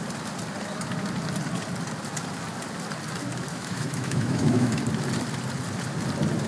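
Rain from a supercell thunderstorm falling steadily, with many sharp ticks of single drops striking close by. A low rumble swells about four seconds in.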